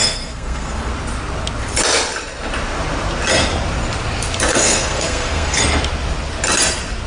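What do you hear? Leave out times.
Steel clutch plates and friction discs clinking as they are dropped and stacked by hand into the direct clutch drum of a Chrysler 62TE automatic transmission. It makes a long run of sharp, irregular metallic clicks and clinks.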